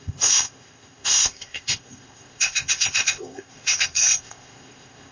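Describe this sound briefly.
Steel rebar and a welding rod being handled against each other: three short scraping sounds.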